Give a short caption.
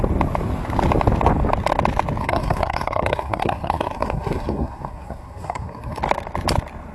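A bicycle being ridden along a tarmac road, heard through a camera mounted on the bike: a steady rumbling rush of rolling and wind noise, broken by many small rattles, knocks and crackles from the mount and the bike over bumps.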